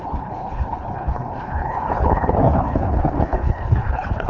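Muffled churning water noise and low rumble, louder from about one and a half seconds in, with scattered knocks and a faint thin steady tone lasting about two seconds.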